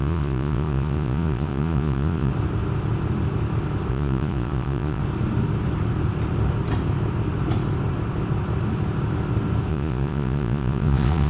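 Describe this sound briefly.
A machine running with a steady low rumble and hum.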